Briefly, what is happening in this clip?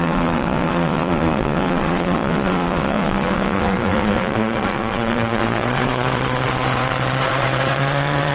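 50cc two-stroke grass-track motorcycle engine at full race throttle, heard close up from the bike itself.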